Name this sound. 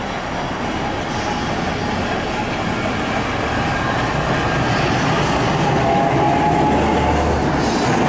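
tram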